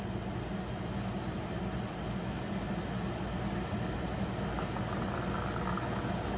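Portable power station's cooling fans running steadily under a heavy load of well over 1,200 watts from a coffee maker, a constant hum that grows slightly brighter about four and a half seconds in.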